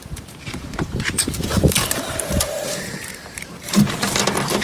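Pliers clicking and scraping as they cut a thin wire snare off a pangolin; a sharp snap about one and a half seconds in is the loudest sound, with more clicks around two seconds in.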